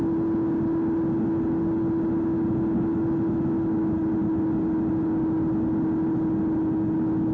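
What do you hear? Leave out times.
Baby AR Wing Pro's small electric motor and propeller running at steady cruise throttle.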